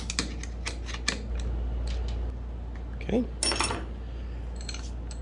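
Small metal clicks and clinks of a box-end wrench working a 10 mm nut loose on an air file's sanding deck, with one louder metal clink about three and a half seconds in.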